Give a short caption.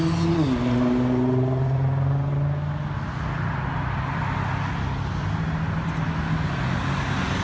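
Sports car engines accelerating past one after another, with rising revs and upshifts.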